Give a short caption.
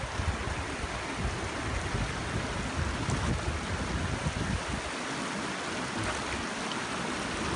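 Shallow stony river running.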